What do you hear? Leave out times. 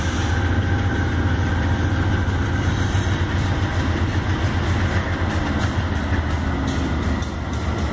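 Diesel freight locomotives approaching under power, a steady low engine rumble.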